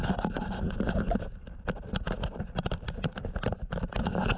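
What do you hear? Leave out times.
Wind and handling noise on a hand-held camera's microphone: a steady low rumble with dense, irregular crackles and knocks.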